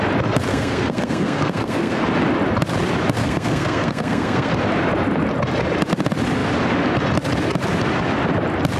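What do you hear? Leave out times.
Aerial firework shells bursting in a dense, continuous barrage.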